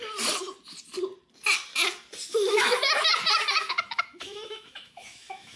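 Children laughing in bursts, the biggest and loudest fit of laughter coming a bit under two and a half seconds in and lasting nearly two seconds.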